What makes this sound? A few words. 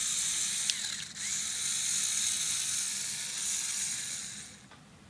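toy motor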